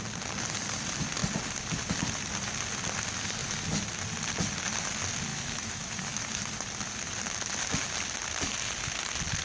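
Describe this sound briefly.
LHB passenger coaches rolling past on the rails in rain: a steady hiss of wheels and rain with scattered clicks and a faint low hum, easing off a little as the rear coaches go by.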